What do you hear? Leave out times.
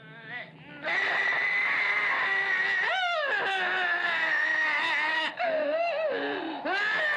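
Werewolf howls: a voice wailing in long, bending glides, several howls overlapping.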